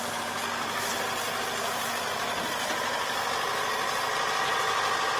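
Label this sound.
combine harvester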